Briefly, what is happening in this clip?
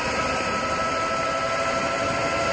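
1800 W brushless electric motor and controller of a custom mini bike whining at full throttle.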